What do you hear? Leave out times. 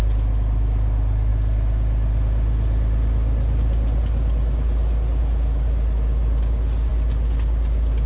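MAN TGX 470 truck's diesel engine droning steadily inside the cab while driving, with road noise.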